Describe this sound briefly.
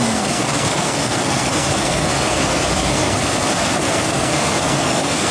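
Mountain-stream water rushing and splashing over rocks and over mesh sacks of peanuts set in the current, a steady, unbroken rush.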